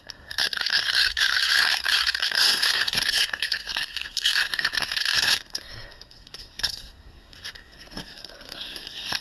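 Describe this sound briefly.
Plastic and foil wrappers crinkling and tearing with sharp clicks and rustles as a Yu-Gi-Oh! booster box is opened, its booster packs torn open and the cards handled.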